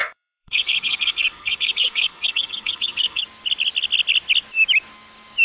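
Small birds chirping: quick runs of short, high chirps, several a second, with brief pauses between the runs. A single short pitched note sounds just before the chirping begins.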